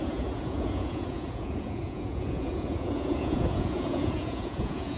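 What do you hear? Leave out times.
Cars of an intermodal freight train rolling past, the steel wheels clacking over the rail joints in a steady rumble.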